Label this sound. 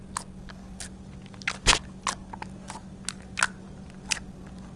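slime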